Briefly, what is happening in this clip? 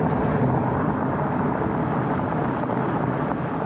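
Steady rushing noise of a fatbike ridden downhill: wind over the microphone and the fat tyres rolling over the trail.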